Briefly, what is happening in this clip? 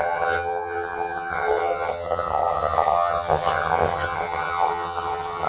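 Fire truck sirens heard from inside the cab.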